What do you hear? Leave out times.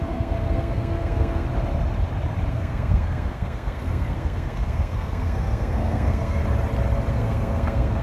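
MAN TGA 33.480 truck's straight-six diesel running steadily while its loader crane is worked, with a steady hum from the hydraulic drive over the low engine rumble.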